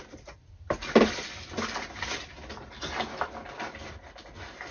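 Handling noise on a desk: a few sharp light knocks in the first second or so, then uneven rustling and small clatters.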